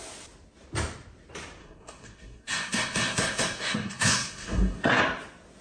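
Knocks, rustles and rapid clicking as a fabric flag is fixed to the wall above a window, then a heavy thump about five seconds in as a person steps down off a countertop, followed by a sharp knock.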